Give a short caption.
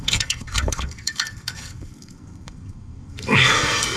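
Hands working at a spark plug wire boot on an engine, tugging at it.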